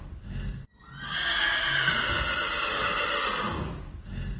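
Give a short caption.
Farm animal calls in turn.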